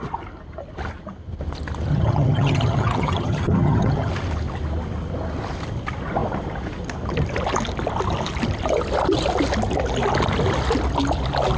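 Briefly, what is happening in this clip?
Kayak paddle strokes dipping and splashing in calm river water, with water rippling along the hull.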